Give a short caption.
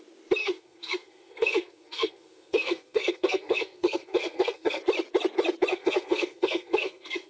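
Peregrine falcon cackling.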